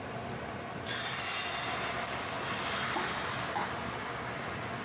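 Beaten egg ladled into a hot, lightly oiled nonstick frying pan: about a second in, it starts to sizzle with a sudden hiss that slowly eases. The ladle clicks lightly against the pan twice near the middle.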